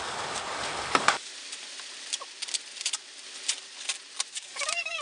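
A steady hiss cuts off abruptly about one and a half seconds in, just after two sharp clicks. Scattered light clicks and taps follow, and a domestic cat meows once near the end.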